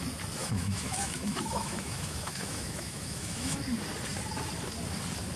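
Forest ambience: a steady high insect drone, with scattered soft clicks and rustles and a few brief faint calls from long-tailed macaques.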